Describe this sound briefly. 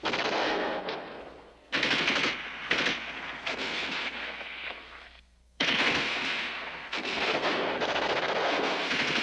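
Battle gunfire.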